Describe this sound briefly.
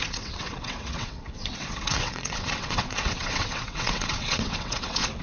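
A plastic courier mailer bag crinkling and tearing as it is cut and pulled open by hand, with irregular rustling and a few sharper, louder crackles scattered through.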